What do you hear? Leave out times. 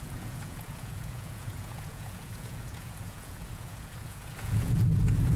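Steady rainfall with two deep rolls of thunder.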